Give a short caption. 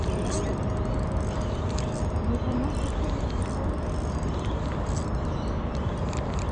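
Steady low outdoor rumble of distant road traffic, with faint scattered ticks from a spinning reel being wound and jigged.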